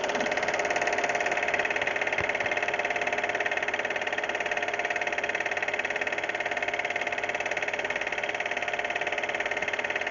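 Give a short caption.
Steady mechanical whirr and hum of a running cine film projector, unchanging throughout.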